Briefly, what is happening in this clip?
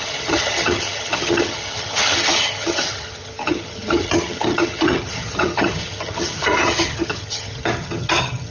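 A metal spoon stirring and scraping chopped fenugreek leaves and gram flour around a stainless steel pan, over a light sizzle of frying.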